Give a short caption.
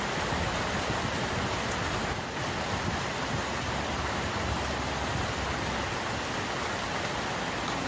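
Heavy rain falling steadily on leaves and ground, an even hiss.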